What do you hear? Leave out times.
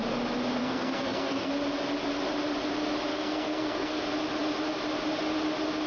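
Vents OV 2E 250 single-phase axial wall exhaust fan finishing its spin-up after switch-on.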